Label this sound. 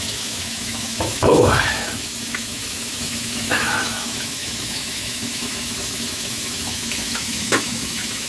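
water tap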